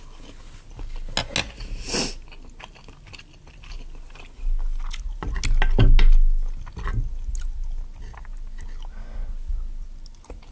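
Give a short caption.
Close-miked eating sounds: wet chewing and smacking of spicy rice cakes and rice, with irregular clicks throughout and a few louder thumps. A wooden spoon scoops through the food in the ceramic dish.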